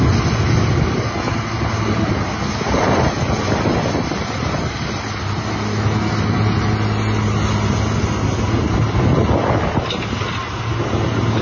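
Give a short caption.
Caterpillar 345C hydraulic excavator's diesel engine running under load, its drone rising and falling as the machine swings and works.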